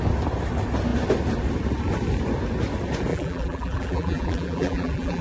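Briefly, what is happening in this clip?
Indian Railways LHB passenger coach rolling along the track, heard from its open doorway as the train runs into a station.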